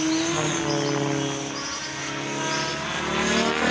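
Align T-Rex 550 radio-controlled helicopter flying overhead: its motor and rotor whine as a stack of tones that shifts in pitch, then rises and grows louder near the end.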